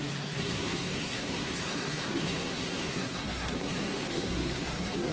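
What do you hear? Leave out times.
Kawasaki ZZR 1200 motorcycle's water-cooled, carburetted inline-four engine running and being revved, its pitch rising and falling repeatedly.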